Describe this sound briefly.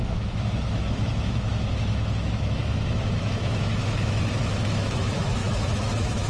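A vehicle engine running steadily.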